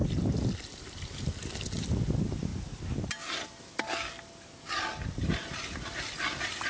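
Perforated metal spoon stirring and scraping thick masala paste around an iron kadai, with the paste sizzling and crackling in oil as it fries down until the oil separates. The stirring is heavier in the first half; after that the crackle and light clicks of the spoon come to the front.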